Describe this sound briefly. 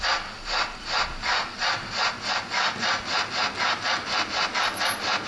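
Steam chuffing from the sound decoder of a Märklin H0 model of the Royal Bavarian S 3/6 steam locomotive, played through the model's speaker.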